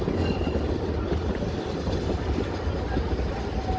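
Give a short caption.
Heritage narrow-gauge train running along the track, heard from aboard a carriage: a steady low rumble of wheels on the rails.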